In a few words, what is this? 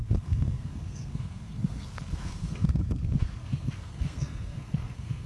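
horse hooves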